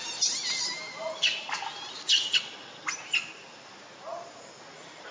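Baby macaque screaming in a string of short, high-pitched shrieks, about seven in the first three and a half seconds, then falling quiet. These are distress screams as an older monkey grabs it.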